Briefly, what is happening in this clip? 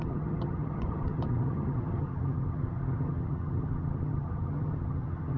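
Volkswagen Golf's 1.5 TSI four-cylinder petrol engine and tyre noise heard from inside the cabin at motorway speed.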